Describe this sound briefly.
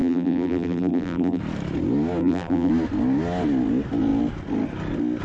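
Dirt bike engine revving up and down as the rider works the throttle through the gears.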